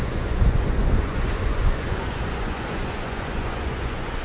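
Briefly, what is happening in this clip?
Wind gusting against the microphone, with uneven low buffeting over a steady rushing hiss.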